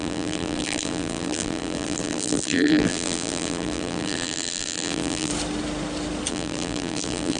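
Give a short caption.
Masking tape being peeled and crinkled off a painted plastic model part by hand, with scattered small clicks of metal tweezers and short stretches of soft rustling.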